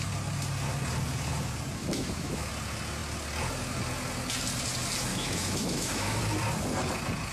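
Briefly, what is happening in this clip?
Diesel engine of a JCB backhoe loader running steadily as its front bucket shoves fallen tree branches along the street.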